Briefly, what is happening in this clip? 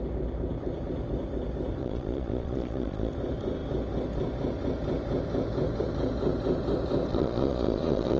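Engine idling sound of 1/14-scale RC trucks and an RC wheel loader: a steady, finely pulsing diesel-style idle that grows slowly louder.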